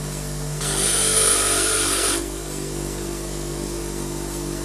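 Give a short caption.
Pro Max bench grinder running with a steady motor hum.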